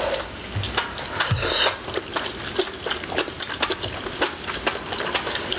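Close-miked eating sounds: chewing mouthfuls of bulgogi hotpot, with many rapid small wet clicks and a brief slurp about one and a half seconds in.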